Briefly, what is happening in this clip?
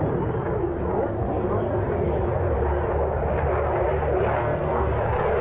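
F-16 fighter jet engine running throughout the demonstration flying.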